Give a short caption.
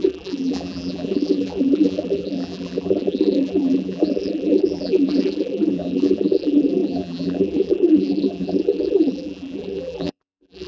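Domestic pigeons cooing continuously in many overlapping coos, with high chirping notes above them.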